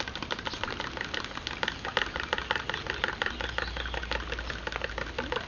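A fork beating eggs in a plastic measuring jug: a rapid, even tapping of the tines against the jug.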